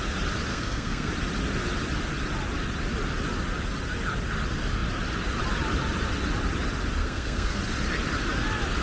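Steady outdoor beach ambience: wind buffeting the microphone and surf washing on the shore, with faint distant voices.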